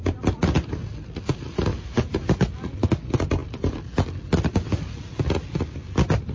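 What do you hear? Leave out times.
Fireworks display: a dense, rapid barrage of bursting aerial shells, bang after bang.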